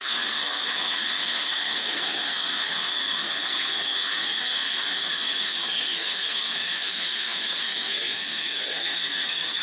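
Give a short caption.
Steady insect chorus, a constant high-pitched drone such as cicadas make.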